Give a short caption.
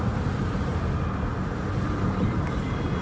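Steady low rumble of a moving vehicle, even throughout with no distinct horn, bell or impact.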